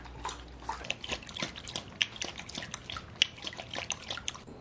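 Siberian husky lapping water from a bowl: quick, irregular wet laps and splashes, several a second.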